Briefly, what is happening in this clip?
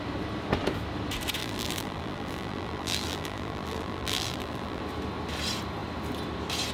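Steady whir and hum of a commercial convection oven's fans and kitchen ventilation.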